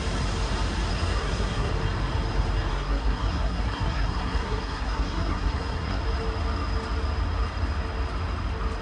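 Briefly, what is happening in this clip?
Norfolk Southern freight train's diesel-electric locomotives (EMD SD60E and GE C44-9W) passing close by.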